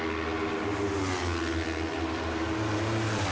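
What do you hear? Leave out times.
Racing motorcycle engines at high revs going past on the straight, several pass-bys, the pitch dropping as each goes by with a rush of hiss. A steady low hum runs underneath.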